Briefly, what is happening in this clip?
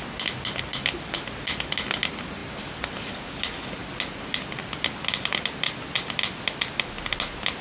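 Long fingernails tapping and scratching on the smooth grey back of a hair brush, in quick, irregular runs of light clicks with short pauses between them.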